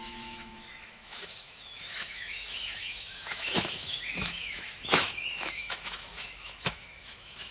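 Small birds chirping in a bamboo grove, with a few sharp knocks scattered through the middle and later part.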